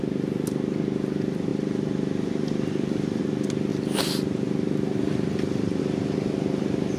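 Steady low mechanical hum made of several held tones that do not change, with one short sharp crackle about four seconds in.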